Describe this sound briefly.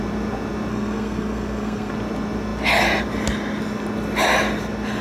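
A steady low electrical hum.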